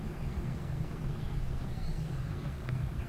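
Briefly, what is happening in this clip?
Outdoor ambience: a low, steady rumble of wind on the microphone, with a few faint bird chirps and scattered small ticks over it.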